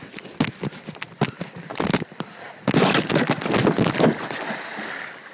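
Kayak hull knocking and scraping as it slides off the bank, then a loud splashing rush about three seconds in as it drops into the river, settling into a steady sound of moving water.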